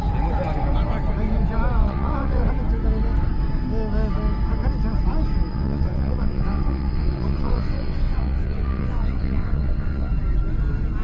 Jing'an District, Shanghai - Line 2 (Shanghai)
In the subway, Crowd, Voice message broadcasting station, Binaural recording, Zoom H6+ Soundman OKM II